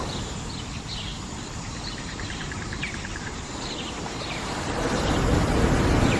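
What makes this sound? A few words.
ocean waves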